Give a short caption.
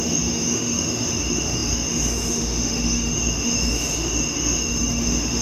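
Crickets trilling steadily in a continuous high-pitched, finely pulsing chorus, over a steady low background noise.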